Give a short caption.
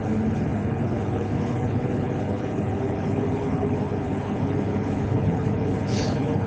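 Standing Z2N electric multiple unit Z 20788's on-board equipment running: a steady, loud hum with several tones, one of them slowly rising.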